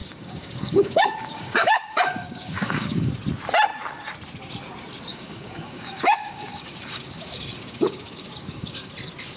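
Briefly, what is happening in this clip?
A dog barking.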